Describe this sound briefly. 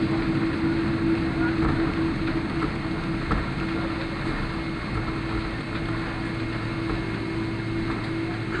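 Cabin noise of a Boeing 777 with Pratt & Whitney PW4090 engines slowing on the runway after touchdown: a steady rush of engines and wheels on the wet runway that grows gradually quieter as the plane slows.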